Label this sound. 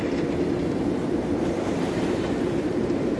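rain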